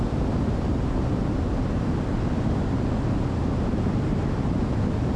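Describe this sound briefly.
Steady drone of the Diamond DA62's twin Austro diesel engines and airflow in cruise.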